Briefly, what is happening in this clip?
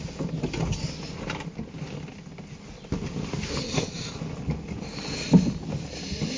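Handling noises in a car cabin.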